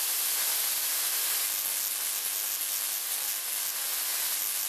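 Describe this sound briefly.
Homemade Tesla coil running and throwing sparks from its topload.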